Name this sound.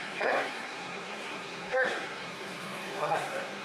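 dog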